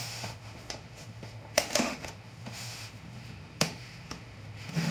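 Cardboard shipping box being handled and worked open by hand: scattered sharp taps and knocks on the cardboard, the loudest about two and four seconds in, with brief scraping along the box.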